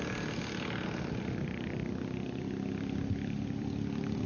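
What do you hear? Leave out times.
Rental go-kart engines buzzing as the karts lap the track. Several engine notes overlap, their pitch rising and falling as the karts brake and accelerate through the corners.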